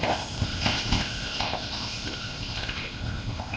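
Glass bong being drawn on slowly: faint bubbling of the water with light crackling and ticks from the lit bowl.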